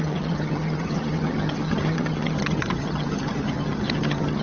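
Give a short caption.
Steady rain falling, with scattered sharp drip ticks.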